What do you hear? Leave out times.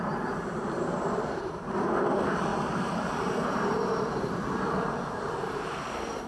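Align T-Rex 500 radio-controlled helicopter in flight.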